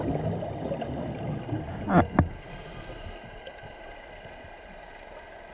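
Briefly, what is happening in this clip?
Scuba diver breathing through a regulator underwater.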